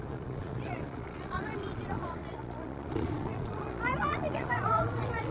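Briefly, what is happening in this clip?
A motor running steadily at a low pitch, with several people's voices talking indistinctly over it.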